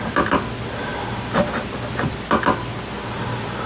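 Two quick double-clicks on a Samsung Chromebook's trackpad, about two seconds apart, over quiet room tone.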